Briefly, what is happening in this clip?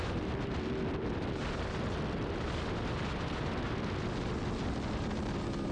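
Aprilia RSV4's V4 engine running hard at speed, its pitch rising and falling with throttle and gear changes, under heavy wind noise on the microphone.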